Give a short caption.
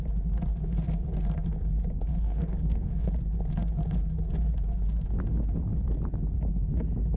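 A bicycle riding over a rough gravel track, heard from a camera on the bike: a steady low rumble of tyres and frame vibration, with many small crackles and ticks of stones under the tyres.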